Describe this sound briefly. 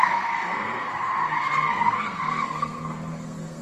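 Mazda RX-7's rotary engine revving up and down hard as the car drifts, with tyres squealing on tarmac.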